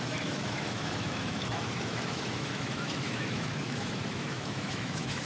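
Oil sizzling steadily in a wide frying pan as chive cakes (num kuy chhay) shallow-fry, with fine crackles throughout.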